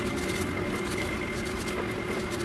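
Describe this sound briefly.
Metal lathe running steadily, its drive humming with a faint, thin high whine.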